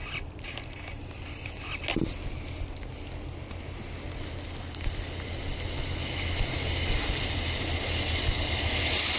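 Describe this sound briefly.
Radio-controlled truck's electric drivetrain whirring as it drives in snow.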